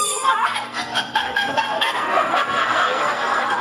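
Audience laughing and snickering, with a quick run of high, squeaky chirps right at the start.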